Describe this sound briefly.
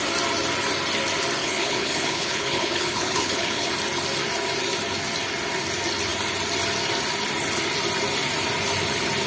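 Toilet cistern refilling through its float-operated fill valve: water hissing and splashing into the tank steadily.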